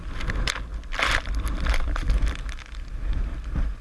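Low wind rumble on the microphone with scattered crackles and rustles of handling noise, and a louder rushing burst about a second in.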